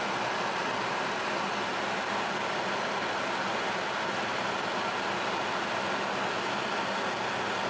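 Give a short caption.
Handheld propane torch burning with a steady hiss as its flame heats a steel screwdriver shaft to draw a temper colour to the tip.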